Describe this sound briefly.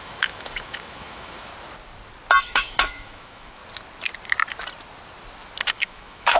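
Eggs knocked sharply on the rim of a metal cooking pot, three quick knocks with a brief metallic ring.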